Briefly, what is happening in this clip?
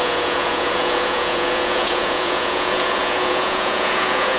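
Volvo Olympian double-decker bus heard from the upper deck on the move: diesel engine and drivetrain whine over road noise.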